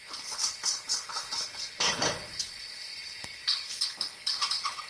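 A metal spoon clinking and scraping against a stainless-steel bowl while pieces of chocolate are stirred in a double boiler, with one louder clank about one and a half seconds in.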